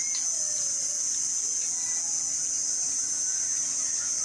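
Steady high-pitched trilling of insects in a continuous chorus.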